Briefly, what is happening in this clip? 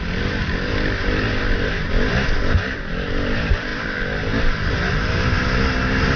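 Enduro dirt bike engine heard onboard, revving up and falling back again and again as the bike rides a rough dirt track, with occasional knocks from the ride.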